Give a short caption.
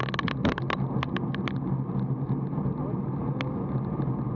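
Wind rushing over an action camera's microphone and road-bike tyre noise while riding at about 30 km/h, with scattered sharp clicks and knocks from the bike and camera mount over the road surface.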